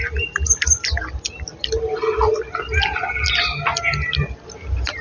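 A person chewing soft pieces of chopped mango, with faint wet mouth clicks and smacks, and one sharper click near the end.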